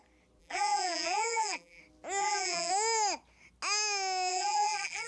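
A baby's loud, drawn-out vocal squeals: the tail of one at the start, then three more, each about a second long, rising and falling in pitch with short pauses between them.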